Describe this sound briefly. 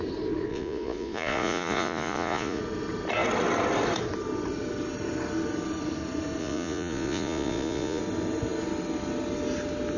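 Heinrich Frey Jobber-50 vacuum filling machine running with its hopper empty: a steady motor hum with a few steady tones.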